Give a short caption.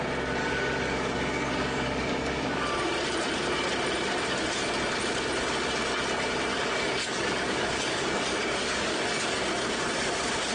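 Compact tractor (RK 55) pulling a land plane across a gravel driveway: a dense, steady grinding and scraping of gravel under the blades, with the engine running steadily underneath.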